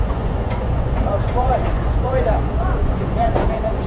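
Unintelligible voices of people talking at a distance, over a steady low outdoor rumble.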